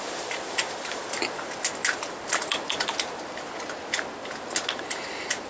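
Red fox eating, its chewing giving a run of irregular sharp crunches and clicks, loudest and most crowded a little under halfway through.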